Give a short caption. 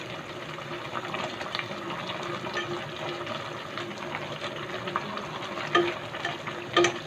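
Pot of chicken noodle soup boiling on the stove, a steady bubbling with fine crackle.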